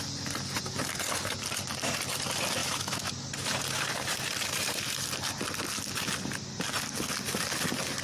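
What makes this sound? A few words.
aluminium foil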